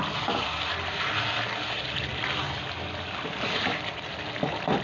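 Mutton and bitter gourd curry sizzling and bubbling in a metal wok, a steady frying hiss. A spatula knocks against the pan at the start, and stirring scrapes and knocks come near the end.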